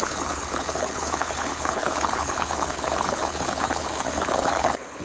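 Water with rice in it at a rolling boil in a large metal pot, a steady dense bubbling and popping. It cuts off suddenly about four and a half seconds in.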